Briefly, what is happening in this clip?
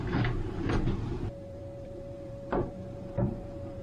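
Bamboo skewers and food being handled on a metal baking tray.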